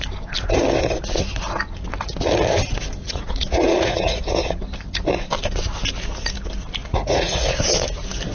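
Rice noodles in chicken soup being slurped up with chopsticks: about five short slurps, roughly every one to two seconds, with chewing in between.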